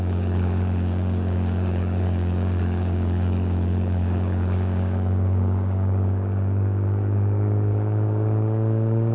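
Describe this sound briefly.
Toyota HJ45 Land Cruiser engine running at steady road speed, heard from on board the moving vehicle.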